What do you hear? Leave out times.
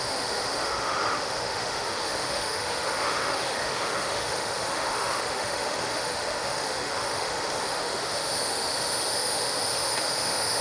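Steady chorus of crickets and other insects, an even high-pitched buzzing over a constant background hiss.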